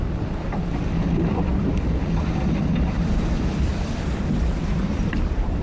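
Seawater churning and rushing around a boat hull as it sinks, with wind noise on the microphone and a low steady hum underneath.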